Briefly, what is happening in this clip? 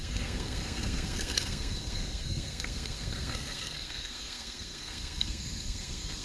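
Mountain bike riding down a dirt trail: a heavy wind rumble on the microphone mixed with tyre noise and the rattle of the bike over the ground.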